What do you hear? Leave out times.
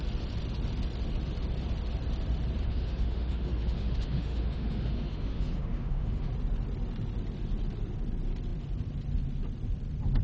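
Car road noise heard from inside the cabin while driving on a wet road.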